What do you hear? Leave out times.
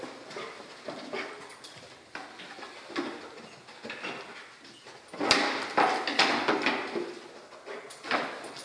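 A detection dog sniffing at a row of scent cans in clusters of quick noisy bursts, with scattered clicks and knocks between them.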